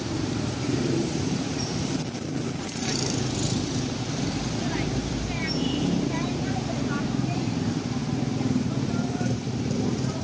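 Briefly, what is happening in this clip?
Steady traffic noise from cars and motorcycles on a busy city road, mixed with the voices of people talking nearby.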